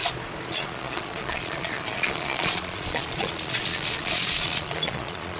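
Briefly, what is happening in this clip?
Cardboard parcel being cut open with scissors and unpacked: clicks and crackles of packing tape and cardboard flaps.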